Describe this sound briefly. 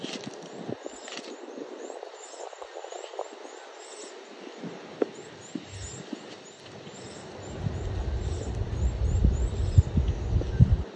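Wooden cooking stick stirring and pressing stiff ugali (thick maize-meal porridge) in an aluminium pot, with faint irregular scraping and a few sharp knocks against the pot.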